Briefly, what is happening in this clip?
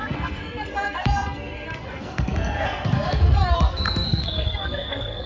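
Indoor volleyball play echoing in a large gym: the ball is struck and hits the court a few times, and players shout and call out. Short high squeaks, typical of shoes on the wooden floor, come several times.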